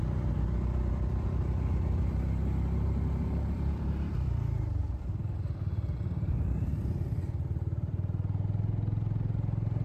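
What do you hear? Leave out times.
Motorcycle engine running while riding, with road and wind noise.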